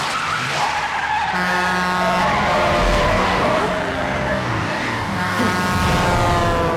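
Car engine revving hard in a high-speed chase, its pitch climbing and falling, with tyres skidding and squealing.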